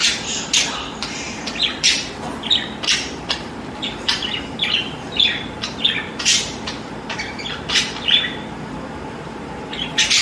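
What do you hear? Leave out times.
Pet budgerigars chirping.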